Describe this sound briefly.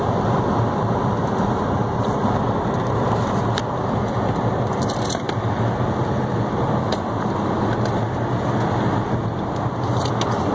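Steady road noise of a car driving, heard from inside the cabin: a low, even rumble of tyres and engine.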